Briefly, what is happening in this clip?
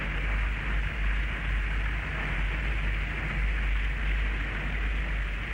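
Steady hiss over a low hum.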